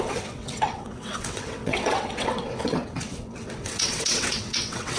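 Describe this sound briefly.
Light, irregular clicking and clattering of small wooden toy pieces, the beads and pegs of a wooden pegboard, as they are handled, with a plastic bag crinkling.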